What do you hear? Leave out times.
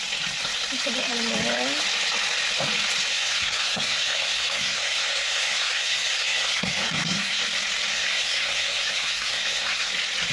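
Chicken deep-frying in a wok of hot oil, a steady sizzle throughout, with scattered short knocks and clicks.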